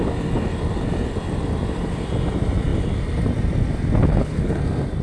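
Bajaj Pulsar RS200 motorcycle riding along at about 40 km/h, heard mostly as a steady wind rush over the handlebar-mounted phone's microphone.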